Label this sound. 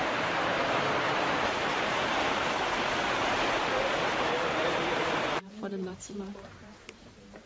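flowing water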